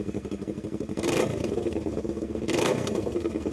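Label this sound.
motorcycle engine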